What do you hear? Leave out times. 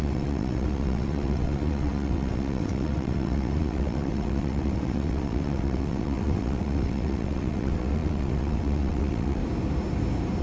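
Airbus A321 cabin noise on approach: a steady rumble of airflow and jet engines, with faint high whines that drift slightly in pitch.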